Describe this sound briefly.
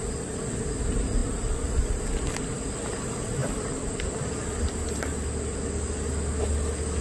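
Honeybees buzzing around an open Langstroth hive: a steady hum.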